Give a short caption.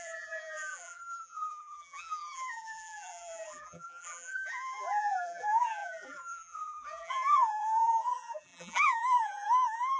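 Miniature schnauzer howling. It starts with long howls that rise and fall in pitch.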